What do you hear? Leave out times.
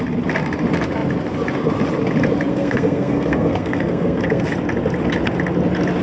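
Bus engine and road noise heard from inside the moving bus: a steady low drone whose note drifts slightly up and down.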